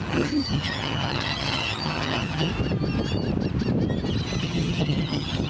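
A flock of gulls calling: many short squawks and cries overlapping all the way through, over a steady rushing noise of surf and wind.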